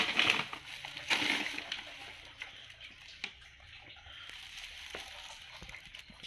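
Plastic cat-food bag and dry kibble rustling and rattling in two bursts, the first longer, then faint scattered crunching as a cat eats the kibble from a plastic bowl.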